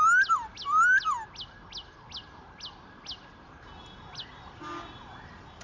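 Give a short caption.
Black-throated laughingthrush singing: loud, clear whistled notes that slide down in pitch, delivered in quick bursts of several notes with pauses between.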